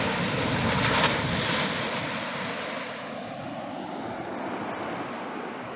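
Sea swell breaking on a reef: a rushing hiss of surf that peaks about a second in, then slowly dies away as the wave spends itself.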